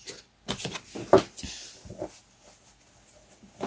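Small taps and clicks of cards and a plastic die being handled and set down on a cloth-covered table, a handful of short knocks with a soft sliding rustle in between.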